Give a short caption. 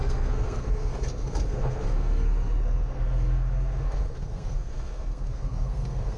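Cab noise of an electric-converted Puch Pinzgauer on the move: a steady low rumble from the running gear.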